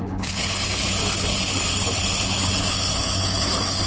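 Wire-feed welding arc on square steel tube: the arc strikes about half a second in and burns steadily, over a low constant hum.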